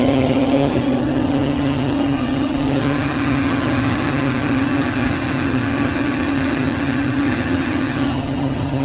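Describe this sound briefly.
John Deere X570 lawn tractor engine running steadily at working speed, driving its front snowblower attachment, with the hiss of snow being churned and thrown swelling and fading.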